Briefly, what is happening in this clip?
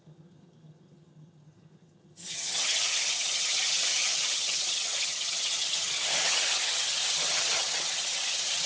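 Parshe (grey mullet) fish, rubbed with salt and turmeric, frying in smoking-hot mustard oil.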